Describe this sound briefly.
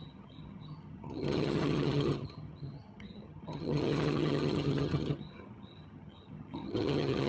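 Sewing machine stitching a piping strip onto fabric in four runs with short pauses between them.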